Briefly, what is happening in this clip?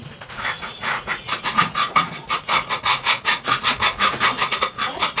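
A cloth rubbed briskly back and forth over the surface of a plastic (PVC) bathroom door, wiping it clean.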